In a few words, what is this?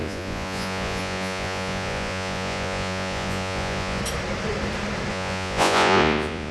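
gunshot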